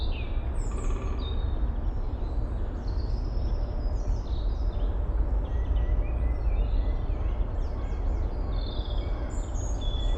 Keyenbempt - squirrel
mixpre3 + Lom Uzi's